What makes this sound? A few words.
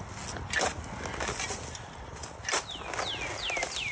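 knocks, bird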